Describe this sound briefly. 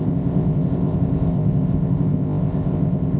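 Steady rush of air and rumble inside an ASK 21 glider's cockpit as it rolls off the grass and climbs away on launch.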